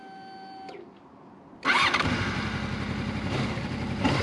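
Honda VFR800's V4 engine being started: a steady electric whine, the fuel pump priming after the ignition is switched on, stops about a second in; a second later the engine catches suddenly and settles into a steady idle.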